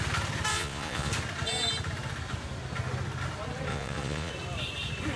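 Busy street traffic: a steady low rumble of vehicles with short horn toots, one about half a second in and another a second later, over scattered crowd voices.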